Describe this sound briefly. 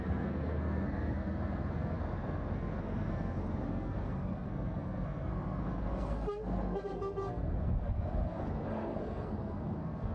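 Heavy trucks driving past at close range, led by a Scania 143M's V8 diesel.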